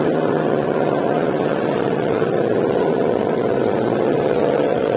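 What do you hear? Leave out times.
Engine running at a steady speed.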